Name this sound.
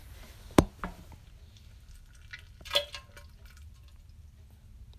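fart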